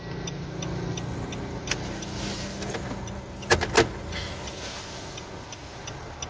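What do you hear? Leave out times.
Cabin sound of a Nissan Navara's diesel engine running while the pickup is driven, a steady low hum.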